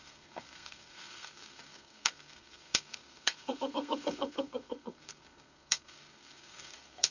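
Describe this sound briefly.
Bubble wrap being squeezed and popped by hand.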